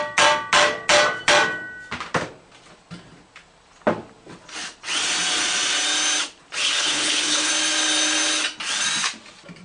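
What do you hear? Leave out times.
About eight sharp, ringing hammer blows in quick succession: a hammer driving the new wooden handle into the spade's steel socket. After a pause and a single knock, a cordless drill runs in three steady bursts, drilling rivet holes through the steel socket and the wooden handle.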